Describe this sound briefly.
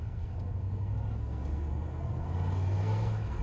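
1999 Dodge Ram 1500's 5.2-litre (318) V8 running while the truck is driven.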